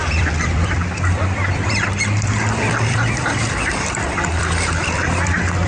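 A flock of ducks calling on the water, with many short, overlapping quacks throughout, over a steady low rumble.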